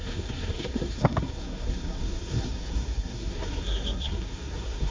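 Wind buffeting the microphone: a steady low rumble with a noisy hiss over it. A faint, short high-pitched chirp comes about four seconds in.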